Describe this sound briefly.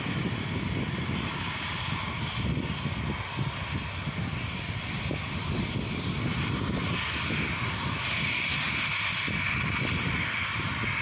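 Jet engines of a Lion Air Boeing 737 whining at taxi power over a low, uneven rumble.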